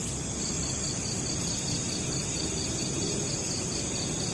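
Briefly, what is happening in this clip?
Night chorus of crickets and other insects: a steady high-pitched buzz with a rapidly pulsing trill just below it.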